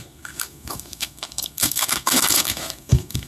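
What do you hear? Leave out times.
A trading-card pack's wrapper crinkling and tearing open in a few rustling bursts.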